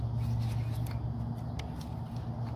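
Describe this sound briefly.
Light plastic clicks and rubbing as an ignition coil is twisted and pulled out of its spark-plug well.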